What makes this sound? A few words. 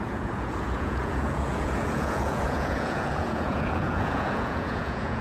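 traffic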